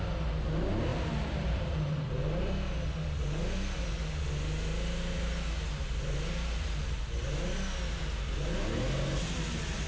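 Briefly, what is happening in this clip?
Turbocharged RB26 straight-six of a Nissan Skyline GT-R R32 running and revved in repeated throttle blips.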